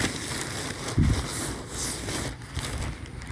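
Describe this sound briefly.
Footsteps crunching and rustling on dry grass and straw.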